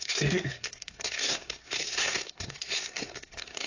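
A Magic: The Gathering draft booster pack's foil wrapper being torn open by hand, crinkling and tearing in a dense run of irregular crackles.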